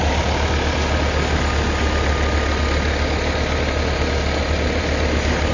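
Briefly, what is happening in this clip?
Fiat 480 tractor's diesel engine running steadily, powering a thresher that is being fed sheaves of cut crop, the engine and the threshing machinery forming one continuous mechanical drone.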